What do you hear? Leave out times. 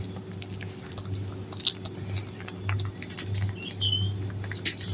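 Mini Lop rabbits, a baby bunny among them, nibbling and chewing soft banana held in the fingers: a quick, irregular run of tiny wet clicks from their mouths.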